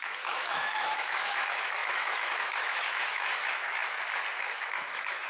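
Audience applauding, starting a moment in, holding steady and dying away near the end.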